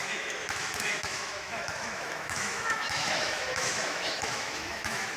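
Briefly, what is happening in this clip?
Basketballs bouncing again and again on an indoor sports-hall floor during dribbling drills, with voices talking in the background.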